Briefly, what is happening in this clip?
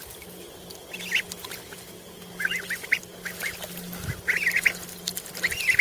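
Young ducks dabbling and splashing in shallow water.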